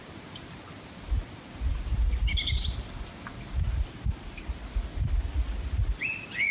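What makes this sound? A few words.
songbird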